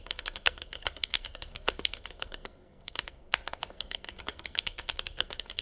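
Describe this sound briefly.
Fast continuous typing on a Glorious GMMK Pro mechanical keyboard with lubed, filmed Gateron Black Ink V2 linear switches and ABS Cherry-profile keycaps: a dense stream of keystrokes.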